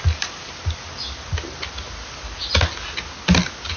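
Computer keyboard typing: a few scattered single keystrokes, light clicks in the first couple of seconds and two louder ones near the end.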